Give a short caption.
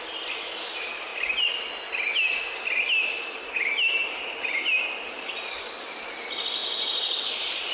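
Wild birds calling over steady outdoor background noise.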